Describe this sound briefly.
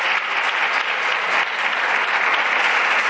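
Steady applause from many deputies clapping in a parliamentary chamber.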